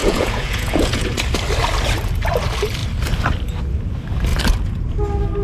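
A hooked smallmouth bass splashing at the surface beside the boat as it is reeled in and swung aboard, with sharp clicks and a steady low rumble. A brief steady hum comes in about five seconds in.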